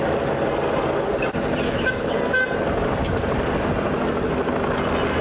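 Steady city street noise with two short car-horn toots about two seconds in, half a second apart.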